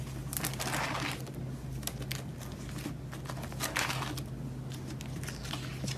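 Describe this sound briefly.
Clear plastic binder sleeves crinkling and rustling in short irregular bursts as the pages of a ring binder are turned and handled, over a low steady hum.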